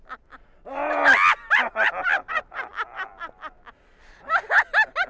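A woman's theatrical villain laugh: a rapid string of 'ha-ha' bursts, with a louder drawn-out cackle about a second in.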